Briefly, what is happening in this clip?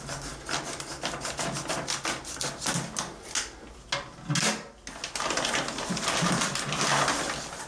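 Scissors snipping and cutting open a plastic poly mailer, with the plastic crinkling and rustling as it is handled, among many small clicks.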